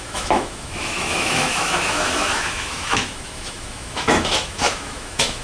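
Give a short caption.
A pen scratching and hands rubbing over a clamped plywood board as it is marked for cutting.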